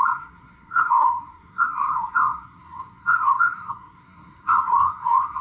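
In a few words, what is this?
whistling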